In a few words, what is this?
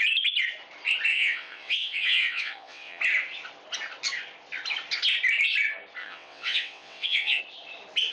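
bulbul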